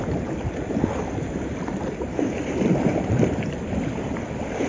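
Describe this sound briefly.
Sea waves washing and splashing against shore rocks, surging louder a couple of times.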